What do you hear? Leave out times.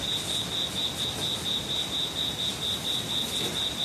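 Crickets chirping: a steady, high-pitched, evenly pulsing trill.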